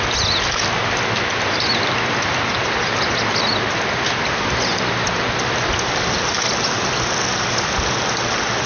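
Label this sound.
hummingbird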